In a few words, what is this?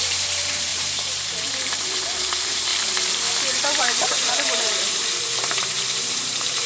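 frying fish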